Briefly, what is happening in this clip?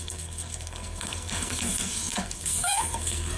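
Paper being folded and creased by hand on a tabletop: scattered soft taps and rustles over a steady low hum.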